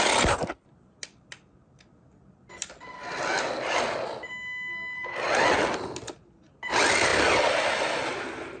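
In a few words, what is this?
RC car motor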